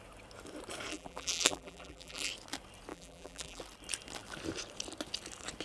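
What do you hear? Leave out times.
Close-miked eating sounds.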